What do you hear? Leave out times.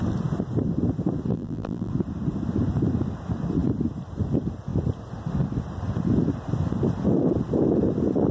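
Wind buffeting a phone microphone outdoors.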